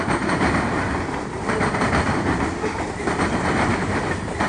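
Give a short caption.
Norfolk Southern mixed freight train's cars rolling past: a loud, steady rumble of steel wheels on rail, broken by a run of clacks as the wheelsets strike the rail joints.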